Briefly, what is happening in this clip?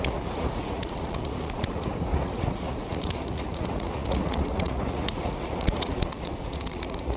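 A volcano board sliding fast down loose volcanic gravel: a steady rushing scrape with wind on the microphone and many sharp ticks of flying grit and pebbles.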